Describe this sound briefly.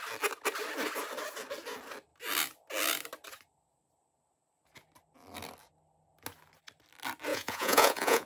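A filled rubber balloon being cut open and squeezed out over a bowl of slime.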